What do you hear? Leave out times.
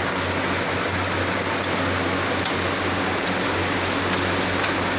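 Egg omelettes frying in oil on a flat steel griddle, a steady sizzle.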